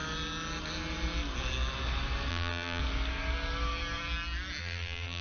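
Motorcycle engine accelerating through the gears, its pitch rising, falling sharply at a shift about a second in and again near the end, with a steady wind rumble on the microphone.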